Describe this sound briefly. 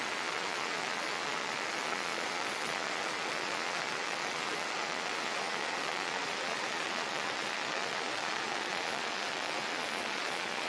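Waterfall cascading over rocks: a steady rush of falling water.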